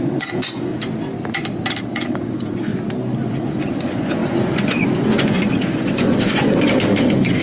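A machine running steadily in a repair workshop, with irregular sharp clicks and knocks over it. The knocks are frequent in the first half and sparser in the second.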